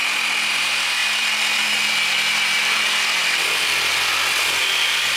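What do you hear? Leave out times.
Corded reciprocating saw cutting through old wooden floorboards beside a floor joist, running steadily with a high whine.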